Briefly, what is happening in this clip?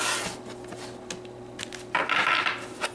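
Oracle cards handled by hand.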